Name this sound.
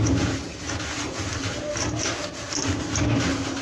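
steel wool scrubbing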